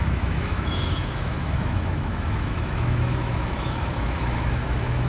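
Ferrari 812 Superfast's V12 engine running at low revs as the car pulls away and cruises slowly, a steady deep rumble, over street traffic noise.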